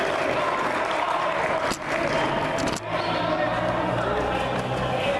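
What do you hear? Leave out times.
Players shouting and calling across a large indoor football hall, with sharp thuds of the ball being kicked now and then.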